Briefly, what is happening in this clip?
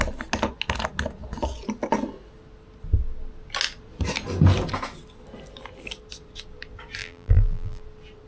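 Irregular clicks, crinkles and scrapes of a liquid cat-treat tube being handled and squeezed and the treat mixed in a small metal tin lid, with a few louder knocks. A faint steady hum runs underneath.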